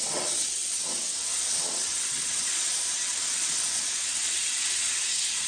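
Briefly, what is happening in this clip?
Airbrush spraying thinned black paint.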